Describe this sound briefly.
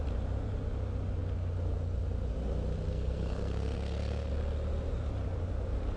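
Triumph Street Scrambler's 900 cc parallel-twin engine running at cruising speed through a Zard aftermarket exhaust, its note rising and falling a little with the throttle, over steady wind rush.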